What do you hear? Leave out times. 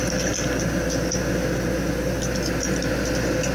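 Airliner cabin noise in flight: an even, steady roar with a constant hum, with a few faint ticks scattered through it.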